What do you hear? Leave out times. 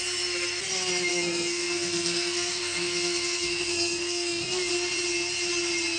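Handheld rotary tool spinning a small abrasive sanding drum against the rough surface of a cast iron mortar: a steady motor whine with a scratchy grinding hiss, dipping slightly in pitch now and then.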